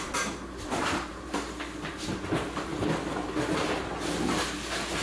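Irregular light knocks, clatter and rustling of things being handled in a kitchen, someone fetching and moving items about.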